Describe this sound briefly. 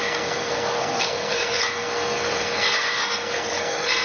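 Wood lathe switched on, its motor running with a steady whine.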